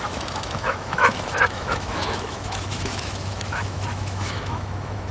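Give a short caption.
Mixed Portuguese Water Dog giving a string of short, high whimpers and yips.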